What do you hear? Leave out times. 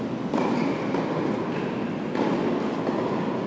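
Tennis rally on an indoor hard court.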